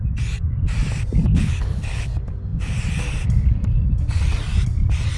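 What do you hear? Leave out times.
Aerosol spray-paint can sprayed in about ten short hissing bursts, with a steady low rumble underneath.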